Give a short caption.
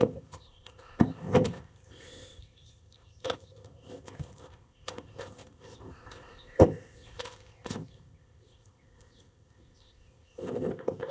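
Clicks, knocks and scraping of a small LED light's mounting bracket and hardware being handled and fitted against an aluminum jon boat's gunwale.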